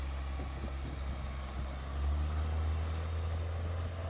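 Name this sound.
diesel truck engine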